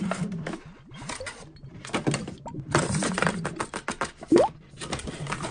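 Paper rustling and crinkling as hands slide a paper cutout in and out of a paper sleeve, with light taps and scrapes of paper finger-claws, and a brief squeak of paper sliding about four seconds in.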